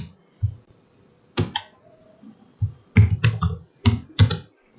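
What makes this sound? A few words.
computer mouse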